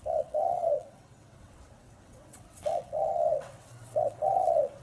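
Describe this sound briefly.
Dove cooing.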